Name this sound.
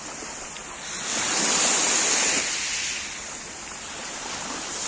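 sea waves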